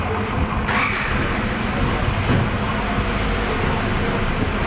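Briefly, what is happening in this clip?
Laser cutting machine running as it cuts a shape out of clear acrylic sheet: a steady mechanical hum.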